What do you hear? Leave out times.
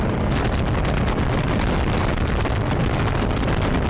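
Loud, steady wind noise on the microphone on the deck of a ship under way, with the vessel's engine and water rush underneath.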